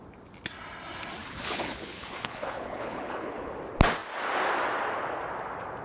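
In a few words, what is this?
firecracker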